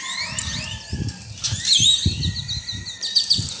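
Birds calling: a mix of chirps and sliding whistles, with a swooping up-and-down whistle about two seconds in followed by a quick run of repeated short notes. Under them runs a low, irregular rumbling on the microphone.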